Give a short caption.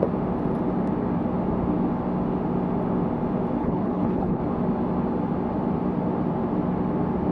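2007 Honda CBR600RR's inline-four engine idling steadily at an even pitch.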